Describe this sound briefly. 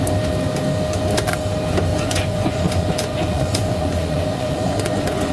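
Heathrow ULTra personal rapid transit pod, a small battery-electric rubber-tyred car, running along its guideway, heard from inside the cabin: a steady rumble with a constant whine over it and occasional light clicks.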